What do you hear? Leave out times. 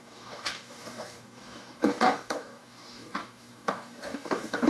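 Hard plastic knocks and clicks as a white plastic tank is handled and pressed into place on an electric pressure washer's frame.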